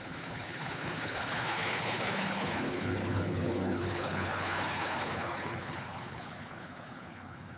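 Class 150 Sprinter diesel multiple unit pulling away from the platform, its underfloor diesel engines running under power with a low steady note. The sound swells to its loudest about two and a half to three and a half seconds in as the train goes past, then fades.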